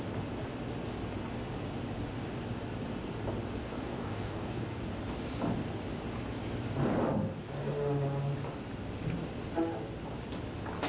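Steady low hum and rumble of room noise, with a few brief louder sounds about two-thirds of the way in.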